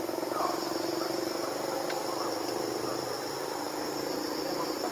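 Steady insect chorus, a continuous high-pitched drone of crickets or cicadas, with a few faint short chirps in the first couple of seconds.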